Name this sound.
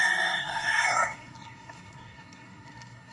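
chicken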